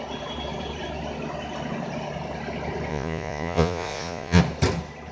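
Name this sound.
LPG reducer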